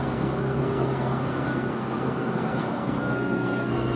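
Toyohashi Railway T1000 'Hotram' low-floor tram standing at a stop, its onboard equipment giving a steady hum with several held tones.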